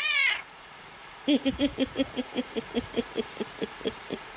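A cat gives one short high-pitched meow. About one and a half seconds in, a soft rhythmic pulsing sound starts, about six pulses a second, and slowly fades away.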